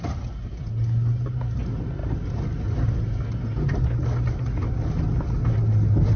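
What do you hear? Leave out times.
A truck's engine running steadily, heard from inside the cab while driving, under a steady rushing noise.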